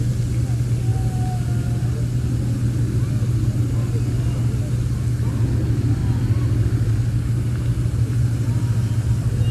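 Steady low hum of outdoor background noise, with a few faint short chirps over it.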